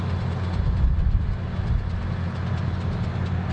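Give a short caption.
Massey Ferguson 7480 tractor's six-cylinder diesel engine running steadily under load while pulling a Grimme potato planter and front rotary harrow, a low hum with a light rattle from the working implements.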